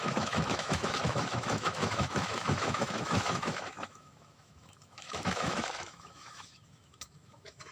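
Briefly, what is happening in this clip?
Liquid goat-manure fertilizer sloshing inside a plastic jerry can as it is shaken by hand to mix the ingredients, with a few short breaks.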